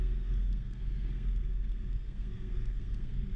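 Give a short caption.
Light aircraft engine and propeller running steadily in flight, heard from the open cockpit of a homebuilt Volksplane VP-2.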